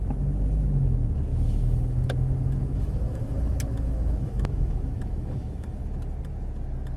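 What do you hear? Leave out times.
Car engine running at low speed with steady road rumble, heard from inside the car, the engine note rising and falling a few times.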